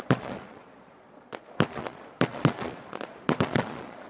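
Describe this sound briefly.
Aerial firework shells bursting in a rapid barrage.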